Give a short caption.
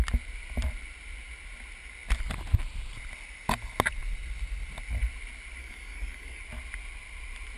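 Water rushing and splashing as a person slides down a wet rock water slide.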